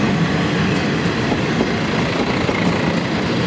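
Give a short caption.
Kanto Railway KiHa 0-series diesel railcars, a four-car train, approaching and running past close by.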